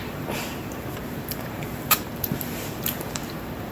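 A few faint, short clicks over low room noise, one sharper than the rest about two seconds in.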